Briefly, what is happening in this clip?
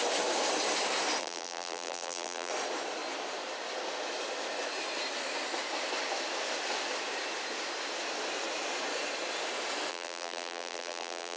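Loaded autorack freight cars rolling past: a steady rumble and rattle of steel wheels on rail, with clickety-clack over the rail joints.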